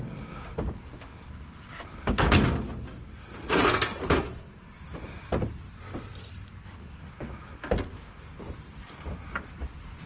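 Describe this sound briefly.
Scrap metal being handled and loaded: a run of separate knocks and clanks.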